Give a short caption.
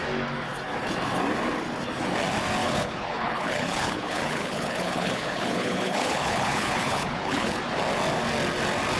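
Monster truck engines revving loudly while the trucks spin donuts on a dirt arena floor; the engine pitch rises and falls as the throttle is worked.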